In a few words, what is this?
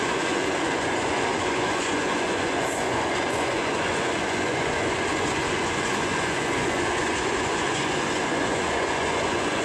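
passenger train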